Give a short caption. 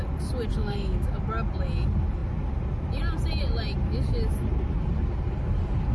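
Steady low road and engine noise of a moving car, heard from inside the cabin.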